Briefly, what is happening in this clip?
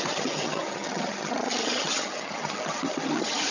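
Small dog growling softly, a low rough rumble.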